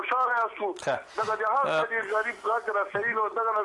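Speech only: a voice talking continuously, thin and band-limited like a radio or phone feed, with a brief burst of noise about a second in.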